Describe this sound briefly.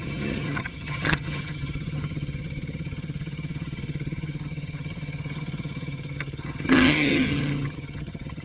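Kawasaki KX450F motocross bike's single-cylinder four-stroke engine revving up and down and running.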